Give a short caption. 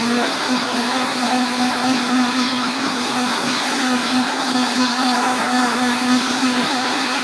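Countertop blender motor running, blending a liquid mix of ricotta, Greek yogurt and milk.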